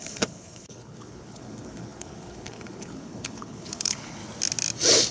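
Campfire embers crackling, with scattered small pops over a steady hiss. About three and a half to four and a half seconds in comes a short run of metal clinks and a louder rustle from the wire grill basket being handled.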